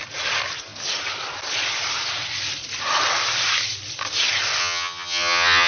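Soft crumbly stone crushed by hand and crumbling into a basin of water: a gritty, crunchy hiss that comes in about five swells, each a second or so long.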